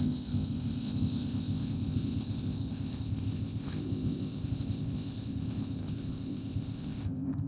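Small battery-powered toy car running with a steady hissing whir over a low hum; the hiss cuts off about seven seconds in.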